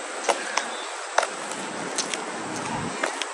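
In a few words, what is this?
outdoor ambience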